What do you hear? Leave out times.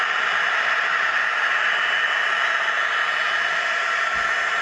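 N gauge Dapol Class 66 model diesel locomotive with DCC sound, running slowly through a tight curve with wagons in tow. A steady, even running noise with a few faint steady whines in it, unchanging throughout.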